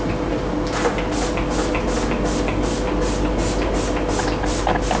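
Setting spray misted onto a face from a hand-pump spray bottle. Short hissing puffs come in rapid succession, about three a second, starting about a second in.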